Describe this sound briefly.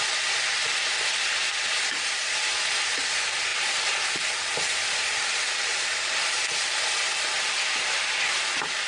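Ground beef sizzling steadily as it browns in an enamel frying pan while a wooden spatula stirs and breaks it up, with a few sharp knocks of the spatula against the pan.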